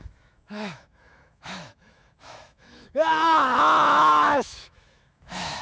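A man's short pained gasps and groans, then a long, loud, drawn-out cry of pain about three seconds in, and one more gasp near the end.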